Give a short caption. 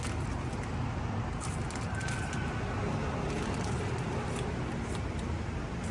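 Steady city-street traffic noise, a low rumble, with scattered light crackles from a crisp packet being handled.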